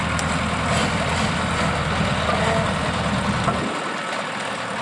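Diesel engine of a rice combine harvester running steadily as the machine moves. The deepest part of the rumble drops away about four seconds in.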